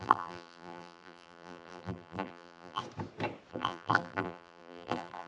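Hand pump on a can of West System 206 epoxy hardener being pressed to dispense one metered stroke into a plastic cup: a string of short, irregular clicks and small noises from the pump and cup, the sharpest about a third of half a second in.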